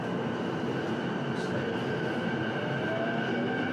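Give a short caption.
Interior running sound of a JR East E233 series electric train, recorded aboard the motor car MoHa E233-7406: steady wheel-and-rail rumble with traction-motor noise and a high steady whine.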